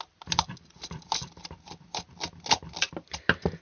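Irregular light clicks and taps from a small screwdriver working screws inside a plastic lamp housing, mixed with handling of the plastic casing.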